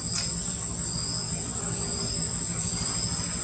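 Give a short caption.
Insects chirring steadily in the forest.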